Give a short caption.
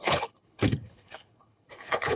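Hands opening a trading-card hanger box: a long run of crinkles, rustles and sharp clicks from the wrapper, cardboard and cards.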